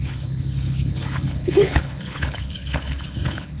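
A garden hose swung as a jump rope, slapping the grass, with feet landing on it: a few faint knocks, the sharpest about two seconds in, over a low steady hum.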